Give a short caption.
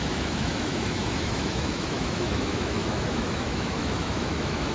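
Steady, unbroken rush of water from Kegon Falls, a tall waterfall.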